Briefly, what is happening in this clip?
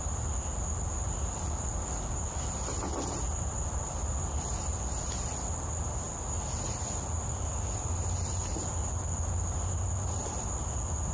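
Steady, high-pitched drone of insects, like crickets, continuing without a break, with a low rumble underneath.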